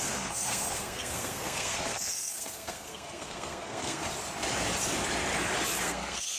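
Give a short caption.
A long freight train of boxcars rolling past close by: steel wheels clattering over the rail joints, with short high wheel squeals now and then.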